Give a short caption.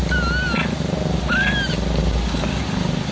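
Ginger mother cat purring steadily while her young kittens nurse.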